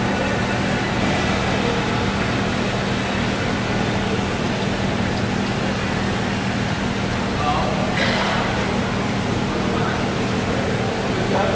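Water splashing and churning as a crowd of koi thrash at the surface, over a steady low hum and indistinct background voices.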